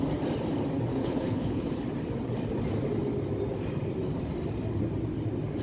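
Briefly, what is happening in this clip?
London Underground Piccadilly line train (1973 Tube Stock) pulling into a deep-level tube platform and braking to a stop.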